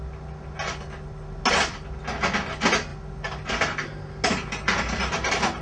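Metal spanners clinking and clattering against each other as they are rummaged through, in a series of sharp rattles.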